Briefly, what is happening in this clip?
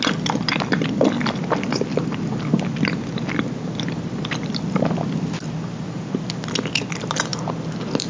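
Close-miked chewing of soft, sticky habutae mochi: many short, sharp wet mouth clicks and smacks at an irregular pace.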